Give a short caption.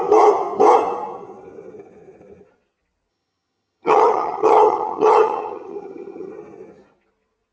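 Dog barking in repeated groups of two or three loud barks, each group trailing off in an echo before a short pause.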